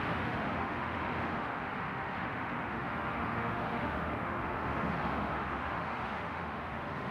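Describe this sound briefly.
Steady traffic noise from cars on a multi-lane expressway.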